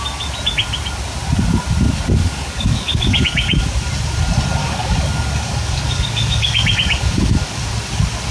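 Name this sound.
bird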